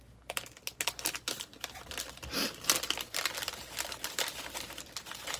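Candy wrapper crinkling and rustling in the hands in a run of irregular crackles as a packet of chewy strawberry bonbons is worked open and the candies shaken toward the opening.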